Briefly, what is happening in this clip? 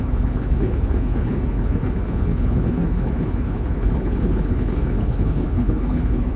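Heavy diesel earthmoving machinery running steadily, an even engine drone with a steady low hum, heard from inside an excavator cab.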